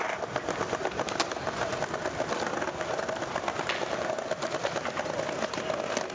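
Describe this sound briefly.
Skateboard wheels rolling steadily over smooth pavement, with a few sharp clicks along the way.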